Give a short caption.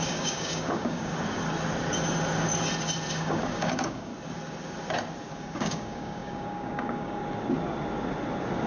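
Pacific Y420A automatic meat bandsaw running, its motor humming steadily.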